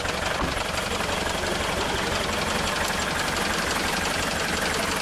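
Off-road 4x4's engine idling steadily with the bonnet open, running hot after a failed climb.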